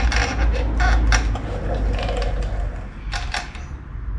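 A run of short mechanical clicks and knocks with a low rumble underneath, as a wheel and tyre on a spring-less front suspension are turned by hand toward steering lock.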